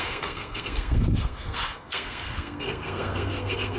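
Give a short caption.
Rasping scrape of a subframe bushing bore being cleaned up so that the new solid bushing will fit.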